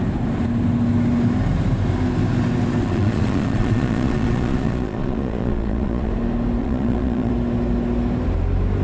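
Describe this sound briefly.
A train rumbles in the distance.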